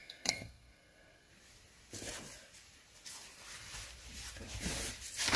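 Paintbrush being wiped on a paper towel: quiet rubbing and rustling, loudest near the end, with a light knock about half a second in.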